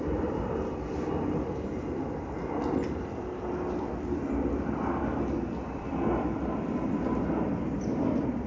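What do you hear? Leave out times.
Steady rain in woodland, recorded on a phone, heard as an unbroken noise dominated by a low rumble.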